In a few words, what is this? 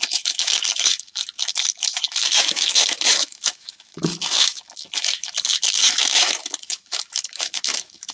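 foil wrapper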